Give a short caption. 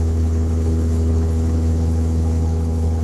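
Cessna 172S's four-cylinder Lycoming IO-360 engine and two-blade propeller droning steadily, heard from inside the cabin, as the plane climbs out after takeoff.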